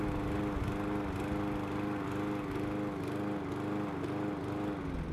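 Remote-control lawnmower's gasoline engine running, its pitch rising and falling about once a second, fading away near the end.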